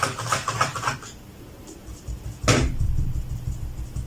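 A damp sponge rubbed quickly in a watercolour paint pan makes a scratchy rustle for about the first second. After a short pause comes one sharp knock, then soft, dull pats as the sponge is dabbed onto paper through a cardboard stencil.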